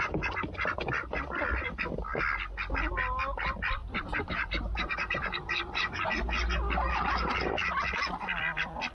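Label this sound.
duck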